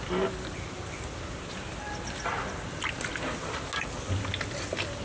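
Soft wet squelches and a few light clicks as large whole squids are pressed down into a wok of dark sauce with a metal spatula. The sharpest click, about three and a half seconds in, is the spatula touching the steel wok.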